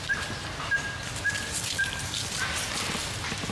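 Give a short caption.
Light footsteps and rustling in dry leaf litter and sand, with scattered soft clicks.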